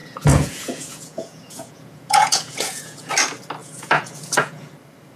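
Handling noises from a laptop: a single thump about half a second in, then a handful of light clicks and taps as it is set up and started.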